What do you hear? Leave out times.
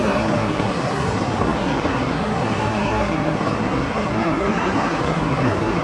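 Passenger trains rolling slowly over the points and crossings of a station approach, a steady rumble of wheels.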